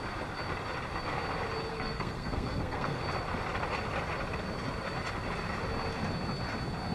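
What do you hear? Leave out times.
Shay geared steam locomotive working past at close range, its engine and running gear clattering.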